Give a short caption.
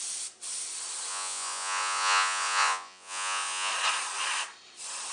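Airbrush hissing as it sprays paint in short touch-up passes.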